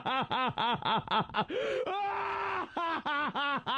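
A man doing a theatrical diabolical laugh: a fast run of 'ha-ha-ha' syllables, about four a second, broken near the middle by one long drawn-out note, then a second run.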